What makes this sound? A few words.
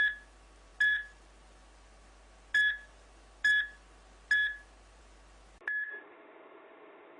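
heart monitor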